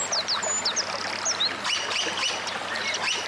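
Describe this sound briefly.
Songbirds singing without a break: a dense mix of sharp chirps, fast trills and short whistled notes.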